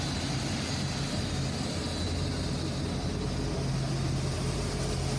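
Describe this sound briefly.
Qantas Airbus A380's four Rolls-Royce Trent 900 jet engines running as the airliner taxis by. A steady jet rumble and hiss grows gradually louder as the aircraft draws close.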